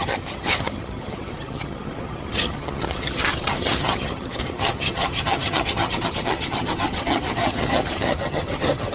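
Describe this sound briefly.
Hand saw cutting across the top of a dead, standing tree stump in steady back-and-forth strokes, trimming it down to a flat top.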